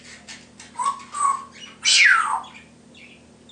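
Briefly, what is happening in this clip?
Timneh African grey parrot vocalizing: a few short loud calls.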